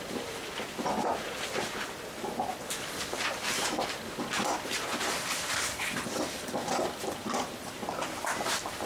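Eighteen-day-old puppies making faint, short squeaks and whimpers, with scattered soft rustles and scratchy clicks as they shuffle about.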